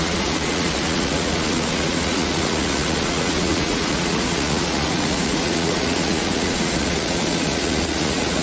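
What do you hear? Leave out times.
Waterfall pouring into a rock pool: a steady, even rush of falling water.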